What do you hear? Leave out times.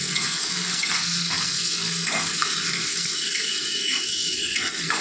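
Sliced onions sizzling in hot oil in a nonstick wok as they are fried for beresta (browned fried onions), with a steady hiss.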